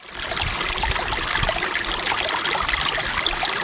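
Shallow creek water running and trickling over rocks, a steady rushing with small splashes. It fades in just after the start.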